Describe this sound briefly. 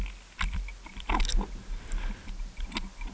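Irregular sharp clicks and knocks of jigging tackle rattling against an underwater camera housing on the line, heard through the water. They come in two clusters.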